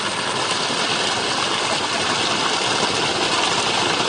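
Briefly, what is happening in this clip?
Small spring-fed creek running.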